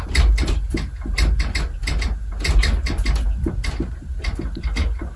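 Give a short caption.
A room's walls, furniture and fittings creaking and rattling in strong earthquake shaking, over a low rumble.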